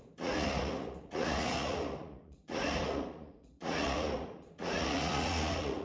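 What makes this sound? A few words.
winch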